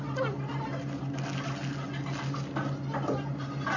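Paper sandwich wrapper crinkling in the hands over a steady low electrical hum, with a couple of sharper crackles near the end.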